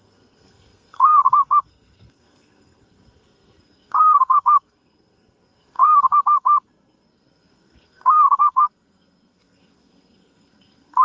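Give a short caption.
Wild zebra dove (perkutut) cooing.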